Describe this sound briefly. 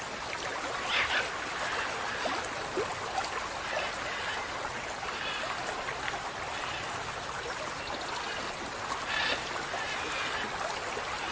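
Steady trickling of running water, with several brief louder bursts over it.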